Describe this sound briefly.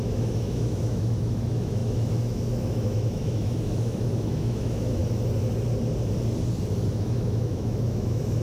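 Steady, loud low drone of a paint spray booth's air-handling fans running.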